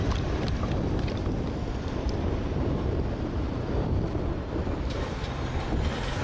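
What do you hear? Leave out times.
Diesel freight locomotive running with a steady low engine rumble, mixed with passing road traffic.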